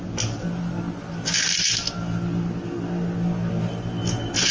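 Parchment paper crinkling in short crisp rustles as a hand presses raw cookie dough balls down on a lined baking tray: a brief one about half a second in, a longer one around the two-second mark, and two more near the end.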